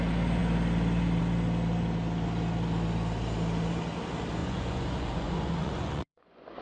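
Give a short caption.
Heavy-haul truck diesel engines running steadily under load, a low hum with a broad rumble.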